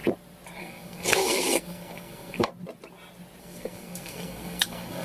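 A person slurping soybean-milk broth from a bowl of kongguksu, one loud slurp about a second in, with a few light knocks. A steady low hum runs underneath.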